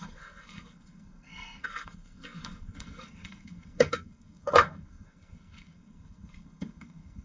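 Firewood being shifted under a wood-fired bread griddle and a metal bowl being handled: scraping, rustling and light knocks. About halfway through come two short, sharp, louder sounds half a second apart, then a few small ticks.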